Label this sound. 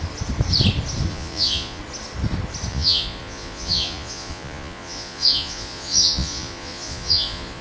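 bird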